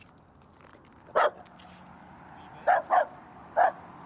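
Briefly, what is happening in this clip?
A dog barking.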